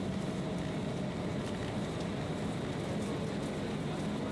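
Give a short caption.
Cabin noise inside an Embraer 190 jet rolling on the runway after landing: a steady deep rumble of the turbofan engines and the wheels.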